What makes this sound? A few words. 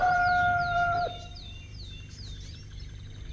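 rooster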